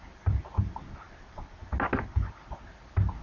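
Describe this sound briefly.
Computer mouse clicking.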